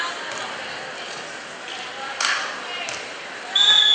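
Gym crowd chatter with a couple of thuds of a volleyball bounced on the hardwood floor, then near the end a referee's whistle blast, one steady shrill tone, the signal for the serve.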